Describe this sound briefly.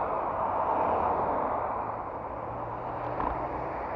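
Motorcycle running at low revs, its low engine hum under a steady rush of wind and road noise on a helmet-mounted microphone.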